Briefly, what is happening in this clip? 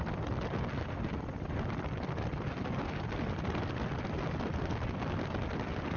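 Motorcycle engine running steadily at road speed, mixed with wind buffeting the microphone.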